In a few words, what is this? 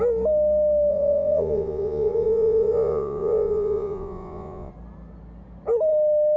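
dog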